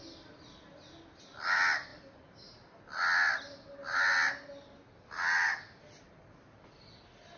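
House crow cawing four times, each call about half a second long, with the second and third close together.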